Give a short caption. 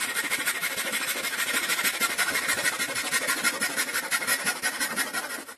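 Small fine-bladed hand saw cutting into a thin wooden bulkhead of a model ship hull.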